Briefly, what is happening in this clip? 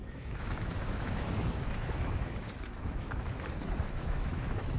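Wind buffeting a bike-mounted action camera's microphone at speed, over the rumble and rattle of a mountain bike's tyres and frame on a rough dirt trail.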